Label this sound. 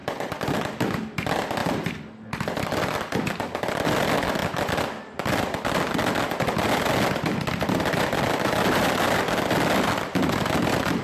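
fireworks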